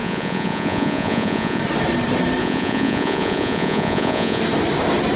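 Kawasaki C151 metro train pulling away from a station platform: the traction motors give a whine that rises in pitch as it accelerates, over a rumble of wheels on rail that grows louder.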